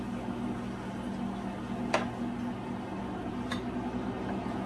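Fried plantains being lifted out of hot oil in a frying pan: the oil sizzles softly over a steady low hum, and a metal utensil clinks sharply twice, about two seconds in and again past three and a half seconds.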